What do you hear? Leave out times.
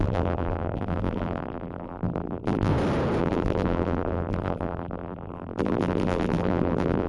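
Aerial firework shells bursting overhead.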